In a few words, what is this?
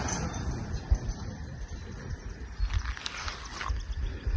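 wind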